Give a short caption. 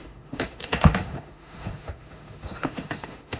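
Cardboard shipping box being opened by hand: scraping and rustling of cardboard and plastic wrapping, with several sharp knocks.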